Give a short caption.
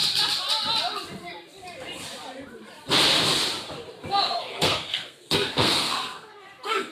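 Spectators shouting and cheering in bursts, with several sharp thuds of wrestlers landing on the ring mat.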